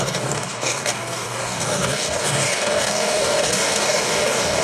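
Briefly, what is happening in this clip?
Vertical bandsaw running, its blade cutting through a thin aluminum sheet: a steady rasping screech over the saw motor's hum. It eases off briefly a few times as the sheet is steered along the cut line.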